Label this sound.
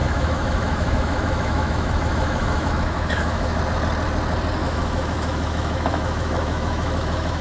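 truck engine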